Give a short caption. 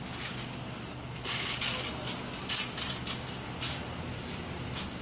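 Steady low hum inside a car.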